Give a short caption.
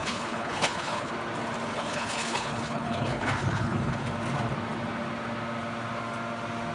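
Automatic horizontal scrap metal baler running: a steady machine drone with a few held whining tones from its hydraulic power unit, with a few short metallic knocks scattered through it.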